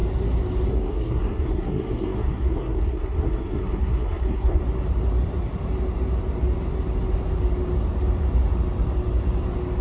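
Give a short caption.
Corsica Ferries car ferry's engines running as the ship manoeuvres in the harbour.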